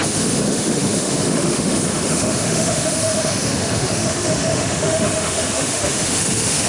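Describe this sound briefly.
Metre-gauge steam-hauled train heard from an open carriage window: the steady rumble and clatter of the carriages' wheels on the track.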